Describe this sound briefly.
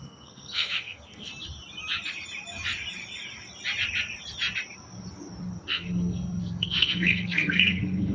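A flock of small songbirds calling in short, scattered chirps, over a faint steady high whine.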